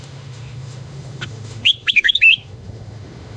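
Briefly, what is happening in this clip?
Red-whiskered bulbul singing.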